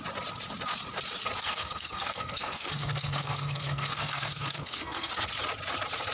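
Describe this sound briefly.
Lumps of wood charcoal clinking and scraping against each other, with a plastic bag crinkling, as charcoal is scooped by hand into small bags.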